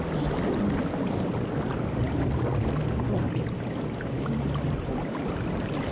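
Water rushing and splashing along the hull of a National 18 sailing dinghy under sail, with wind noise.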